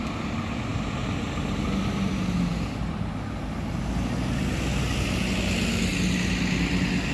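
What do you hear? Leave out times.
Diesel city buses running: the Scania OmniLink's five-cylinder engine pulling away and drawing off.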